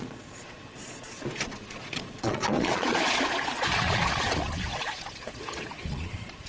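Hooked largemouth bass thrashing and splashing at the water's surface, loudest from about two and a half seconds in for a couple of seconds, then dying down.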